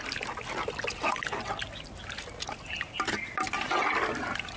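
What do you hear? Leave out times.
Wooden spoon stirring thick chicken curry gravy in a clay pot: wet, squelching liquid sounds with occasional sharp knocks of the spoon against the pot.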